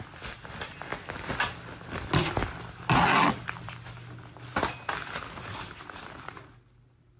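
Handling noise from a fabric photo softbox being fitted onto a light stand: scattered clicks and knocks of the stand and bracket, with a sharp knock and then a loud scraping rustle a little before halfway. The sound drops away abruptly near the end.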